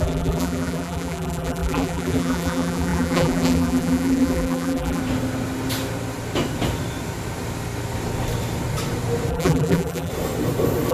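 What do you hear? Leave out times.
Gakunan Railway ex-Keio 3000 series electric train running: a steady rumble with clicks of the wheels over the rail joints.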